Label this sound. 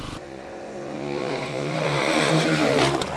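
dirt bike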